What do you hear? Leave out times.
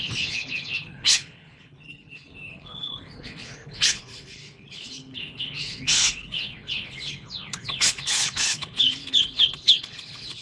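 Cucak jenggot (grey-cheeked bulbul) calling loudly in bursts of sharp chirps, with two long trills.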